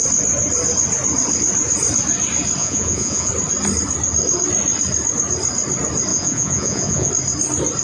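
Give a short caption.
A cricket's steady high trill, with a fainter chirp pulsing evenly beneath it, growing slowly fainter over faint room noise.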